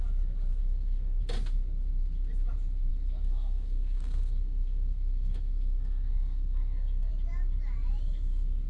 Puli Township, Nantou County - Inside the bus
Inside the bus
Nantou County, Taiwan, 6 May 2016